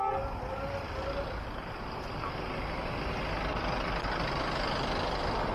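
Road traffic: a motor vehicle's engine and tyre noise, growing slowly louder as it approaches.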